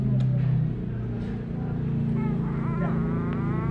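An engine running steadily, its pitch rising about three seconds in.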